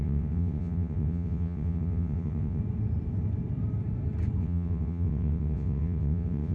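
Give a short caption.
Steady airliner cabin noise in flight: a constant low roar of the engines and rushing air, with a steady hum tone running under it.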